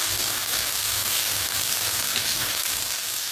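Diced pork and freshly added shredded cabbage sizzling in a hot frying pan: a steady hiss with scattered crackling pops.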